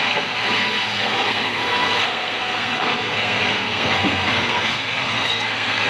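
Sawmill band saw running and cutting timber: a loud, steady, hissing rasp with no breaks.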